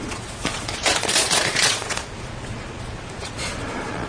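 Cardboard hockey trading cards being handled and flicked onto a stack: a quick run of small clicks and rustles about a second in, then fainter handling.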